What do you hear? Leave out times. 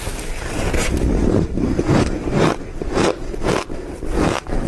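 Close-miked biting and chewing of powdery frozen ice.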